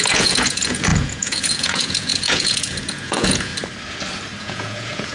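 A bunch of keys jangling and clinking while a key is worked in a door's deadbolt lock: a quick series of sharp metallic clicks over the first three and a half seconds, with a low thump about a second in.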